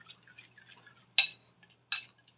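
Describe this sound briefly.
Chopsticks beating eggs in a ceramic bowl.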